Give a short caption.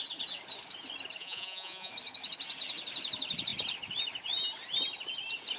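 A flock of orange canaries chirping and singing together, with many fast, overlapping trills and rapid repeated notes that never pause.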